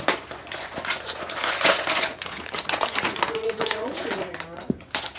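Plastic toy packaging crinkling and rustling close to the microphone, with sharp crackles and clicks, as an action figure is worked out of it.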